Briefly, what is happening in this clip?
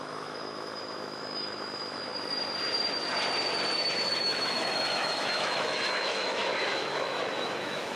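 Business jet's turbine engines growing steadily louder as the aircraft passes close by. A high whine slides slowly down in pitch as it goes past.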